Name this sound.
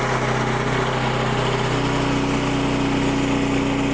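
sawmill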